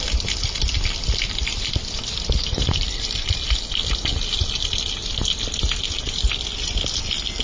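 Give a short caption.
Thin stream of spring water trickling and splashing onto wet rock and moss, a steady light patter, with a few sharp clicks scattered through.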